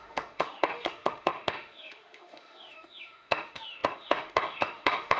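Knife chopping vegetables on a wooden block: quick sharp chops, about four or five a second, which stop for a second and a half midway and then start again faster. Short falling bird chirps sound in the background.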